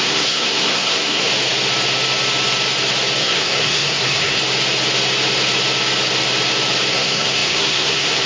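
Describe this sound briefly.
OGAM PO-340 multi-rip saw starting up.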